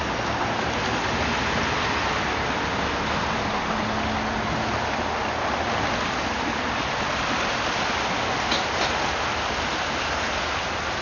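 Steady rush and splash of stream water as a Lada Niva 4x4 wades through a shallow ford, its engine faintly beneath the water noise. Two short clicks about eight seconds in.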